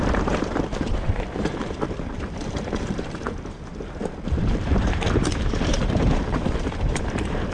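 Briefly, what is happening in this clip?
Titanium hardtail mountain bike rolling fast down a dirt singletrack: tyre noise on the dirt with many small knocks and rattles over bumps.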